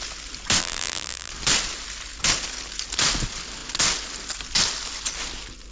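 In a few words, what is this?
footsteps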